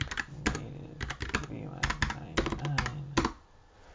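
Typing on a computer keyboard: a quick, uneven run of keystrokes that stops shortly before the end.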